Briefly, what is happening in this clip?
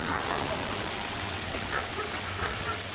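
Steady rain falling, an even hiss across the open countryside.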